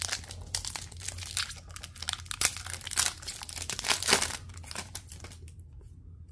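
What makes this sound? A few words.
card pack wrapper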